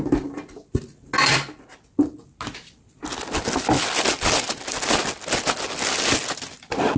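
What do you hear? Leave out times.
Unpacking a metal storage tin with a moulded plastic tray: a few knocks and clicks of the tin and parts being handled.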